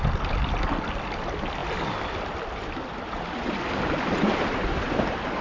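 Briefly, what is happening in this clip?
Sea water washing and trickling among shoreline rocks, steady throughout.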